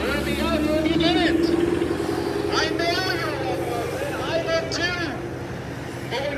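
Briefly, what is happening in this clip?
Street traffic: car engines running and passing.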